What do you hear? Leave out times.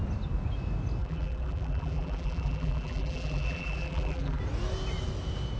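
Electric ducted fan of a 75 mm HSD Viper Jet RC model whining in flight.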